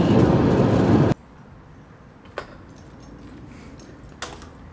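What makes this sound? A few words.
rain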